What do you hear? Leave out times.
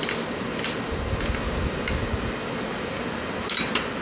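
Small scattered clicks and taps from a toddler handling a camera tripod's metal leg and plastic leg clamp.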